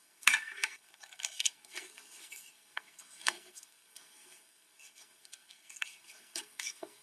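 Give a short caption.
Irregular small clicks and scrapes of needle-nose pliers and fingers working the wire leads of a replacement capacitor against a tube radio's metal chassis, while the part is bent and pushed into place.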